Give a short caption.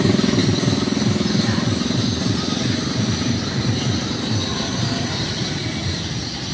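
Motorcycle engines running close by in busy street traffic, with voices in the background.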